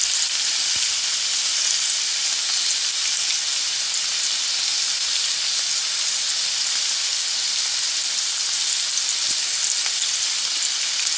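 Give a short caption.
Meat sizzling on a hot grill plate, a steady crackling hiss.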